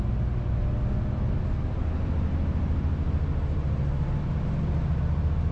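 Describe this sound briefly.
Scania N230UD double-decker bus's five-cylinder diesel engine, heard from inside the upper deck.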